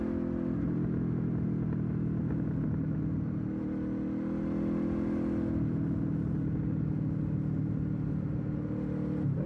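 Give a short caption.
Honda VFR800F's V4 engine through an SC-Project aftermarket exhaust, running under way on the open road. Its note rises and falls with the throttle, with several sudden shifts in pitch.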